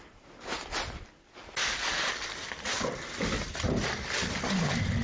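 Footsteps crunching through dry leaf litter and loose rock, with scattered small knocks and crackles, much louder and closer from about one and a half seconds in.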